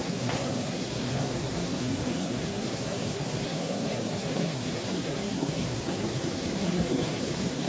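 Steady hiss of room background noise.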